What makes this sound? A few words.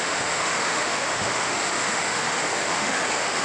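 river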